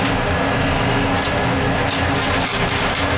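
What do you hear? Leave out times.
Kitchen knife sawing down through a toasted sandwich on a wooden cutting board.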